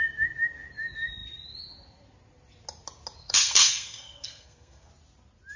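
Young male white-rumped shama singing: clear gliding whistles and a quick run of about six short rising notes, broken about three and a half seconds in by a loud, harsh crackling burst.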